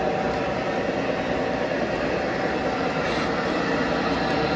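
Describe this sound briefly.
Model trains running on the layout track: a steady rumble and hum of wheels and motors.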